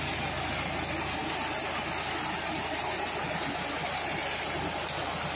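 John Deere 5104 tractor's three-cylinder diesel engine running steadily under load as it drives a rotavator through wet mud.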